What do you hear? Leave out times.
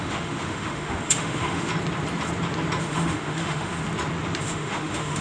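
Close-up eating sounds: chewing and small wet mouth clicks, with fingers mixing rice on a plate.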